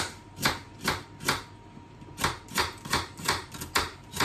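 A kitchen knife slicing carrots on a chopping board, about a dozen sharp strikes at a steady two to three a second, with a short pause a little before halfway.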